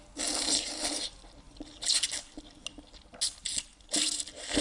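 Ramen noodles being slurped and chewed: several wet, hissing slurps in a row, the longest about a second in, with wet mouth sounds between them.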